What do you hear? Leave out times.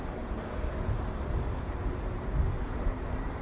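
Busy city-street ambience: a steady low rumble of road traffic with passing vehicles, and faint voices of passers-by underneath.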